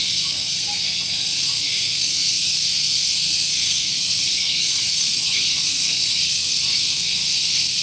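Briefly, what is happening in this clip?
Cicadas singing in a loud, shrill, unbroken chorus: a high buzz with a fast pulsing flutter on top.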